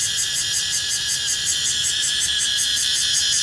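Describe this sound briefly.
Cicada singing: a steady, high, buzzing drone made of very rapid pulses, held without a break.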